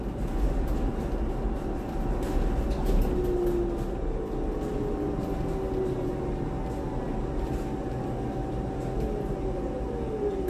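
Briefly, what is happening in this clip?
Inside the upper deck of a Volvo BZL battery-electric double-decker bus on the move: steady road rumble with a constant whine, and the electric drive's whine gliding up and down as the bus speeds up and slows.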